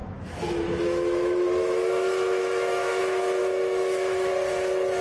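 Steam whistle of the C11 123 steam locomotive sounding one long blast of about five seconds, a chord of several steady tones that slides up slightly as it starts and cuts off sharply, over the low rumble of the moving train.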